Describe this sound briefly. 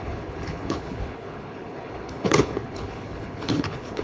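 Seal stickers being peeled off a cardboard camera box and the box being handled to open its flap: scattered crackles and clicks.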